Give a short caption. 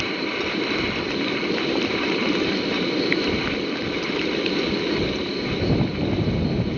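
Rain and hail falling steadily, with wind gusting on the microphone.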